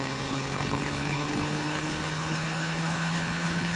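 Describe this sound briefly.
OS Max 45 FSR two-stroke glow engine of a Hirobo Falcon 555 model helicopter spooling up.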